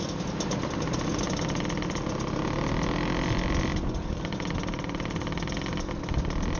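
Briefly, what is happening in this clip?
Several motor scooter engines running in a slow-moving convoy, their pitch rising and falling with the throttle.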